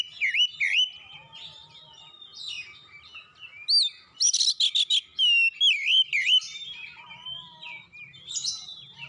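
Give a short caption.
An oriental magpie-robin (kacer) singing loudly: short phrases of rapid whistles that swoop up and down.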